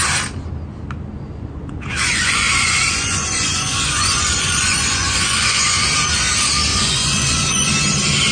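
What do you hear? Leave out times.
Meccano MAX robot's geared drive motors whirring in stop-start runs.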